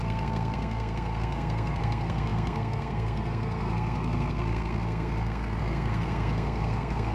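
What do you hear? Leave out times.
Mahindra Arjun 555 DI tractor's diesel engine running under load while driving an 8-foot Fieldking rotavator, its blades churning the soil.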